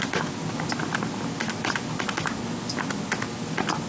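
Keys being tapped to enter a calculation: a dozen or so light, sharp clicks at an uneven pace.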